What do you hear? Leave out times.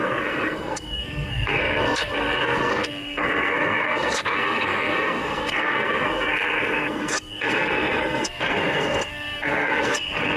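Home-made vacuum honey extractor sucking honey from stingless-bee honey pots through a thin tube: a steady hissing, slurping rush of air over a faint steady hum, breaking off briefly again and again.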